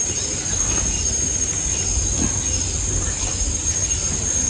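A steady high-pitched insect chorus, with a few faint soft scrapes and taps of a fork pulling the flesh off boiled mackerel tuna on a plate.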